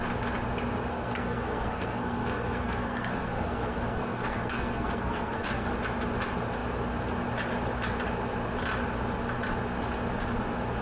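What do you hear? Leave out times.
Small knife worked back and forth under a largemouth bass's skin toward the tail, separating skin from flesh, with scattered faint clicks and scratches over a steady background hum.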